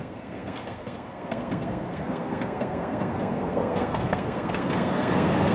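Riding-scale miniature train rolling along its track: a steady rumble of wheels on rail with scattered clicks over the rail joints, growing louder from about one and a half seconds in.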